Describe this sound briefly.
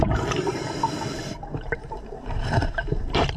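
Scuba diver breathing through a regulator underwater.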